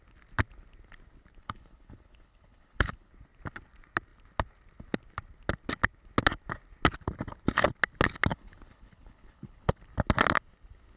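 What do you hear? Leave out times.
Irregular sharp clicks and knocks from an action camera strapped to a running boxer dog, the mount and chain collar jostling against it.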